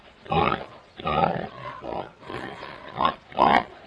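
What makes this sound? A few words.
pig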